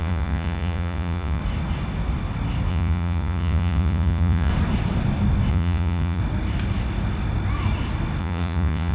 Soundscapes > Urban
Night Kids playing at playground vTWO October 4 2025
A nightime recording of young kids playing, fairly late at night, at a neighborhood park in a small Illinois town. The genuine sound of the kids, with not a care in the world and only enjoying the moment, echos all around the mostly sleeping houses. I really love this soundscape because it brings me back instantly to my own childhood; a childhood from a real place many miles from where I live now. I can listen to this and all of my adult troubles of today, literally melt away. This was recorded with a Marantz PMD 661 using a highly directional, Sennheiser MKH 8070. Recorded on Saturday night, October 4 2025 at 8:45PM at night.